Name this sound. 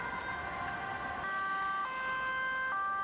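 ambulance siren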